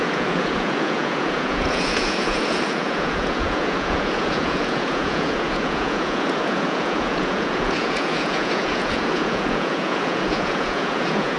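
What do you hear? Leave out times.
Steady rush of a fast-flowing river running over shallow gravel riffles, with a few brief higher hisses over it.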